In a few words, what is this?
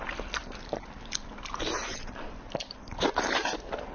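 noodle slurping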